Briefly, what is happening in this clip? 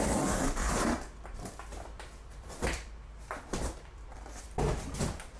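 Boxes and packaging on a pallet being handled.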